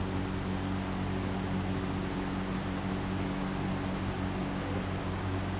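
Steady room noise: a low, even hum under a constant hiss, with no other event.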